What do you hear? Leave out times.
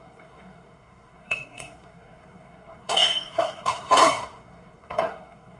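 Kitchen utensils clattering.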